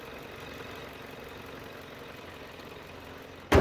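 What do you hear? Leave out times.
2018 Jaguar F-Pace's 2.0-litre turbocharged four-cylinder engine idling steadily and smoothly with the hood open.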